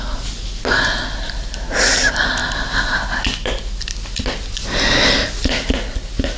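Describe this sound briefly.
Close-miked ASMR mouth sounds: several short breathy whispers or exhales, with sharp mouth clicks scattered between them.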